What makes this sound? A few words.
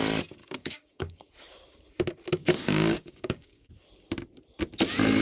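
impact driver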